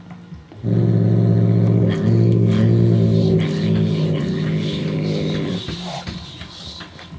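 Cat growling low and steady over a chick it holds in its mouth, for about five seconds with one short break. After that come wet, clicky chewing and crunching sounds as it bites into the chick.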